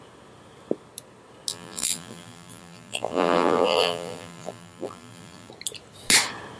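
Man drawing on a cigar while lighting it: small soft lip pops as he puffs, a short breathy exhale of smoke about three and a half seconds in, and two sharp lighter clicks, the louder one near the end.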